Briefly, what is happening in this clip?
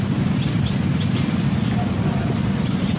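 Steady low rumble of outdoor forest background noise.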